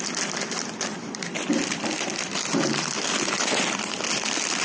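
Plastic delivery bag crinkling and rustling as it is handled and turned over in the hands, with irregular crackles and a louder crinkle a little past halfway.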